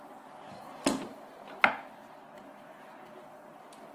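Wooden rolling pin rolling out dough on a wooden board, a low steady rustle, broken by two sharp knocks about a second in and again under a second later.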